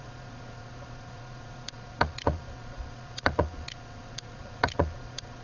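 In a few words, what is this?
computer mouse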